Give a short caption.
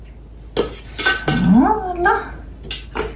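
Light clicks and knocks of the Thermomix mixing bowl being handled as the kneaded dough is taken out onto a floured mat.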